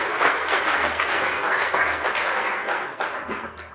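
Audience applauding, many hands clapping at once; the clapping dies away near the end.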